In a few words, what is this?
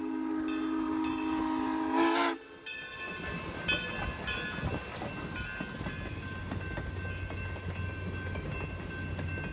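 steam train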